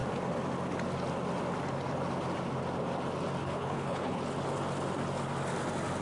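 Bass boat under way with its outboard motor running steadily, a low engine hum under the rush of wind and water past the hull. It cuts off suddenly just before the end.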